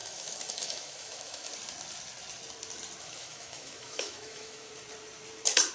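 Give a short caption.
Model of an E127-100 series electric train running past on the track.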